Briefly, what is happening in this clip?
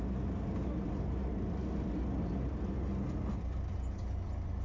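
Fishing boat's engine running steadily with a loud, even low rumble.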